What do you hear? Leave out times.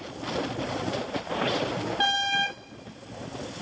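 Wind and traffic noise on a bicycle-mounted camera riding along a city street.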